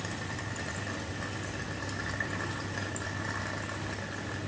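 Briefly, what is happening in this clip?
Steady low hum and watery hiss of a reef aquarium's pumps and water flow.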